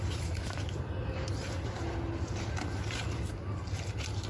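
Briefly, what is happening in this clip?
Leaf stems of a morning glory vine snapping as leaves are plucked by hand, with light rustling of the foliage.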